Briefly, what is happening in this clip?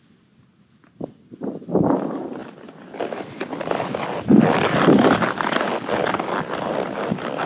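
Horse being ridden over grass.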